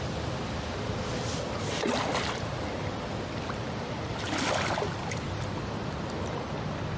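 Water splashing twice, about two seconds in and again near five seconds, as a released wild carp swims off at the surface. A steady faint hiss lies underneath.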